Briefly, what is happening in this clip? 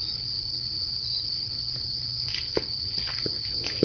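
A steady high-pitched insect chorus, like crickets, trills without a break.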